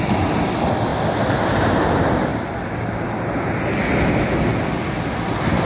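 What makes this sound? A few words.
ocean waves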